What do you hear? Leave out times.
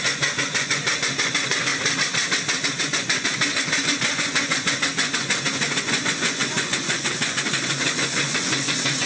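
Burrell steam traction engine on the move, its exhaust chuffing in a fast, even beat over a steady hiss of steam.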